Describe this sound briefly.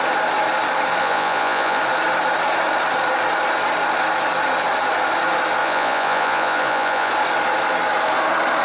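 Metal-cutting band saw running, its worn blade cutting steadily through the hardened steel of a splitting wedge's head.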